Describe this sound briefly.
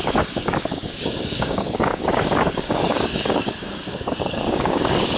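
Eurocopter EC135 twin-turbine helicopter running on the pad with its rotor turning, largely covered by heavy, gusty wind buffeting on the microphone.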